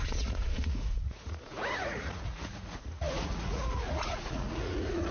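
Nylon tent fabric rustling and a door zipper being pulled as the tent is opened, with a bird calling a few times behind it.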